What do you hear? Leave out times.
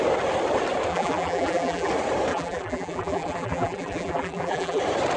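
Passenger train running at speed, heard from inside a coach: a steady rumble of wheels on rails with fine rapid clatter.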